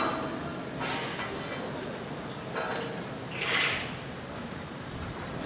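Heavy construction-site machinery running steadily, with several sudden metallic knocks and clatters and a short hissing scrape a little before four seconds in.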